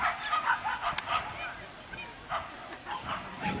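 Italian greyhounds yipping and barking excitedly: many short, high calls in quick succession, several a second.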